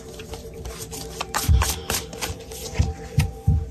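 Tarot/oracle card deck being shuffled and handled by hand: a run of soft card flicks and taps, with a few dull thumps in the second half as the deck is handled and a card is pulled.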